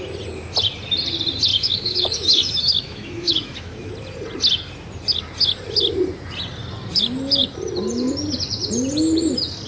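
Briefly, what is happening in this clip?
Small birds chirping over and over in quick, high notes.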